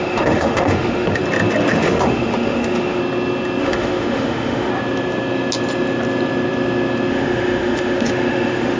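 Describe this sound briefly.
Juki sewing machine stitching in short runs, tacking extra stitches to reinforce a mask's elastic.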